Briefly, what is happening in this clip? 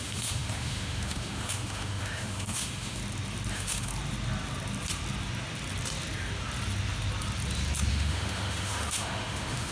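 Fingers picking open the capped cells of a papery brood comb to pull out the larvae.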